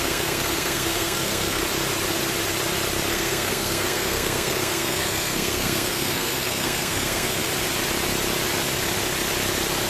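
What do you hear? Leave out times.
Twin Honda 16 hp engines of a fiberglass outrigger boat running steadily at speed, under a constant rush of water and wind.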